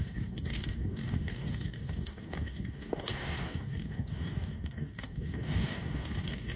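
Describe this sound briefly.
Wood campfire crackling.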